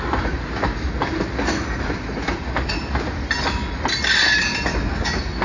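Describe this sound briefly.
Freight train tank cars rolling past, steel wheels clicking rhythmically over rail joints over a steady low rumble.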